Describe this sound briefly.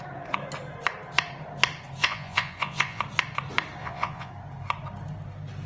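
Salad ingredients being cut: a rapid, uneven series of sharp clicks and taps over a steady low hum.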